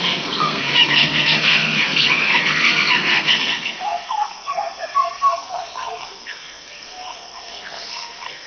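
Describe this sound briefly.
Outdoor nature soundtrack.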